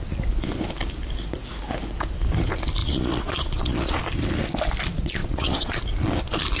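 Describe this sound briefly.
Pomelo segments bitten and chewed close to the microphone: steady crunching chewing full of sharp little mouth clicks and smacks.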